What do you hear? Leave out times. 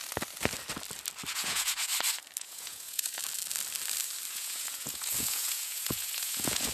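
Melting spruce sap sizzling and crackling as it burns, a steady hiss full of small pops.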